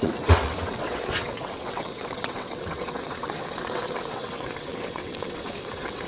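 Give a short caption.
Pot of pork-rib and vegetable soup boiling steadily, with two sharp knocks.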